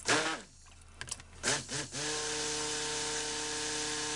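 A 200-watt immersion (stick) blender switched on about two seconds in, running with a steady hum and hiss as it blends coloured soap batter.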